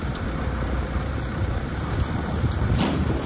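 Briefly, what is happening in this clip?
Tractor engine running steadily, heard from the driver's seat while it pulls a ridging cultivator through a crop of peas.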